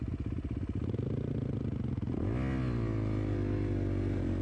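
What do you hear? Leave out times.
Dirt bike engine running on a trail ride, its pitch rising and falling as the throttle opens and closes.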